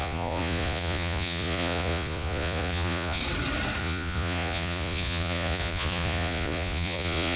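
Steady room noise of a gym, a low hum under an even hiss, with a few short clinks at irregular moments.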